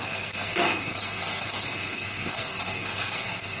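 Idli pieces sizzling in hot oil in a kadhai while being tossed with spice masala, with one sharp clack about a second in and a few lighter knocks.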